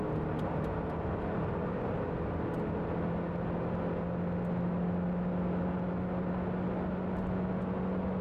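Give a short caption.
Nissan March NISMO S's 1.5-litre four-cylinder engine pulling hard through the gears, heard inside the cabin over loud tyre and wind noise.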